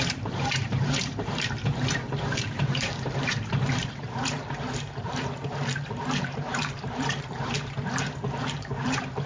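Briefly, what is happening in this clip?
Belt-drive Whirlpool top-load washer agitating.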